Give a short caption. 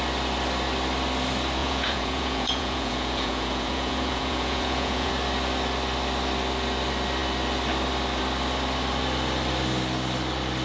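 Engine of a compact tracked stand-on loader running at a steady speed.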